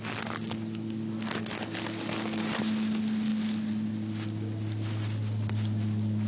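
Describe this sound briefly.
Cat's paw and grass brushing and tapping against the camera right at the microphone: rustling with a few sharp clicks, over a steady low hum.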